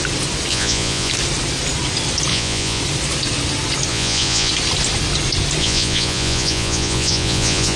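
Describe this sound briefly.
Battered bananas and sweet potatoes deep-frying in a wok of hot oil.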